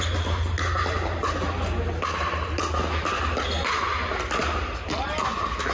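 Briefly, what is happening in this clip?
Pickleball paddles hitting a plastic ball in a rally.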